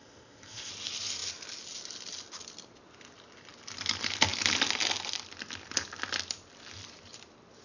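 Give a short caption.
Fluffy white slime mixed with frosted cornflakes being squeezed, kneaded and pressed by hand, the flakes crunching in irregular bursts with short quiet gaps between.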